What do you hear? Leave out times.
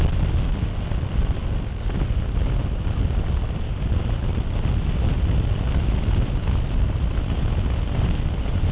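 Loud, steady wind rush on the onboard camera's microphone of a TW-747 model Cessna in flight, mostly low rumble.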